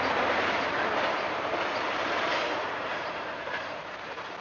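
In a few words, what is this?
freight train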